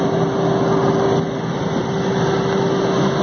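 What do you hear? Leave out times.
John Deere 3720 compact tractor's three-cylinder diesel engine running steadily under load while it pulls a rotary cutter (bush hog) through tall grass, heard from inside the cab, with a steady whine over the engine.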